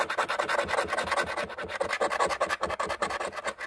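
A coin scratching the coating off a scratch-off lottery ticket in rapid back-and-forth strokes, uncovering the player's numbers.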